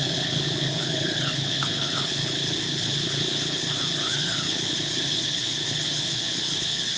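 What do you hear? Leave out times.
Steady high-pitched drone of insects calling in the forest, with short soft rising-and-falling calls now and then.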